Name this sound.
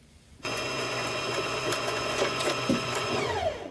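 sewing machine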